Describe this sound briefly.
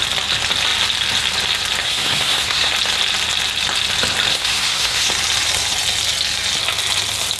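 Chicken frying in a hot pan.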